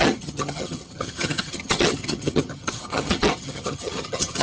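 Packing tape ripped off a cardboard shipping box and the cardboard flaps pulled open: a run of crackling tears and scrapes, with several louder rips.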